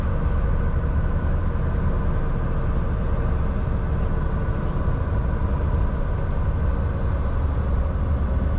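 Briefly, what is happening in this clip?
Volvo semi-truck driving on the road.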